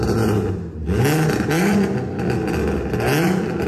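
Unmuffled V8 exhaust revved in quick, regular blips, the engine note rising and falling about three times every two seconds: the sound of a muffler delete.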